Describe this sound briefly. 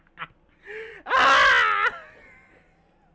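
A man laughing hard: a run of quick laugh pulses trailing off.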